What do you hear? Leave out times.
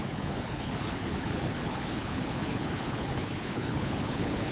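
Steady rushing noise from a car driving at road speed: tyre and road rumble mixed with wind blowing over the microphone, with no engine note standing out.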